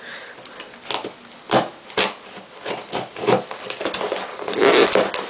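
Scissors and hands working at a parcel's tape and paper wrapping: irregular sharp snips and clicks, with a busier stretch of crinkling and rustling about five seconds in.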